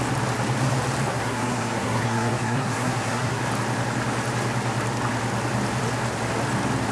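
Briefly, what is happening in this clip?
Boat engine running at a steady drone under way, with a loud even rush of wind and water over it.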